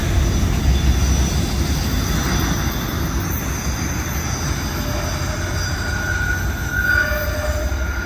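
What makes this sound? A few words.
freight train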